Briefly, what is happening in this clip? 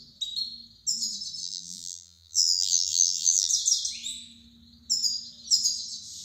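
Caged songbird singing.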